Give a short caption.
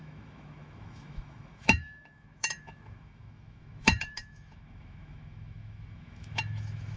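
About a dozen irregular, sharp metallic taps, each with a short ringing note.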